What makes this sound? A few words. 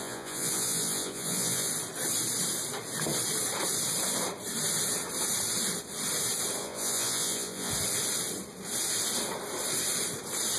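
paint roller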